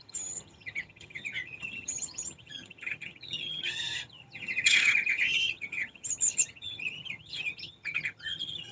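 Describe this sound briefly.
Hill blue flycatcher (tledekan gunung) singing.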